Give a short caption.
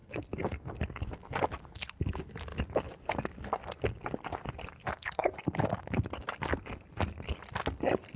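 Close-miked chewing of a glazed rice cake and sausage skewer dipped in white sauce: dense crunching and wet, sticky mouth sounds.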